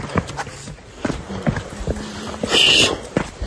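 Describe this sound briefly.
A hiker's footsteps on a dry grassy trail.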